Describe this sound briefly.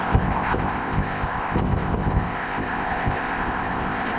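Steady road and wind noise inside the cabin of a moving car.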